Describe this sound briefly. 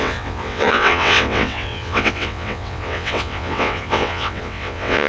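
A metal canteen and cook pot clinking and scraping against each other as they are pushed down into a waxed canvas and leather belt pouch, with a few sharp knocks.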